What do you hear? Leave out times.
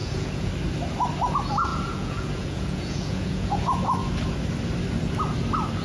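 Asian koels calling against each other, short rising notes repeated in overlapping runs all the way through, over a low steady hum.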